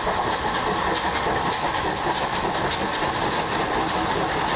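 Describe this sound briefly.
Two steam locomotives double-heading a train, working hard as they approach.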